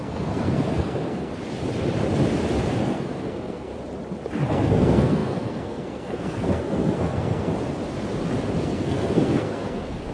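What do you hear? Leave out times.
Ocean waves and wind.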